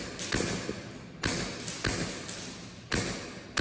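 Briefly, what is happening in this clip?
HPA (high-pressure air) airsoft rifle firing, a sharp crack for each shot with a long echo off a large hall.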